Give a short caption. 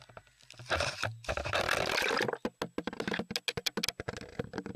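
Handling noise on a small camera being pawed, mouthed and tumbled about by a wild cat.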